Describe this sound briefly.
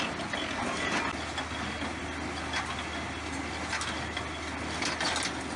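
International Harvester 37 square baler running while baling hay: a dense, continuous mechanical clatter from its feed and baling mechanism over a steady low engine drone.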